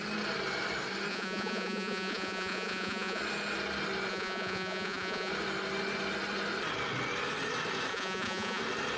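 Kenstar mixer grinder's motor running steadily, blending a thick milk-and-banana protein shake in its glass jar. Its tone brightens about six and a half seconds in.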